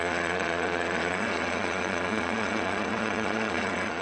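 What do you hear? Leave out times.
Milling machine spindle running while drilling into an aluminium cylinder.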